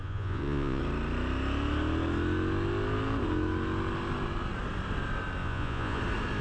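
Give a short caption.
KTM 990 Duke's parallel-twin engine, brand new with only a few miles on it, pulling the bike away.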